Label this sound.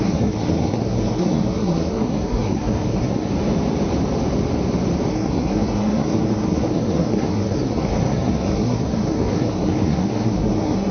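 balloon burner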